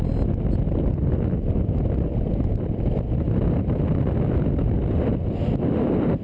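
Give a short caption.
Airflow rushing over the microphone of a camera carried by a paraglider pilot in flight.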